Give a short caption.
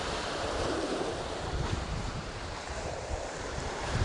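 Sea surf washing and breaking over a rocky shoreline.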